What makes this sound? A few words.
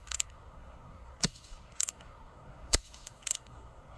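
air pistol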